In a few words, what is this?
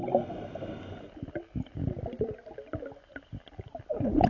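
diver bubbles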